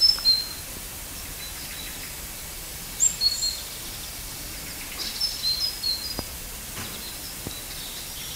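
Small birds chirping now and then, in short high calls near the start, around the middle and a little past the middle, over a quiet, steady outdoor background with a few faint ticks. Picked up by a small Edutige ETM-006 on-camera external microphone.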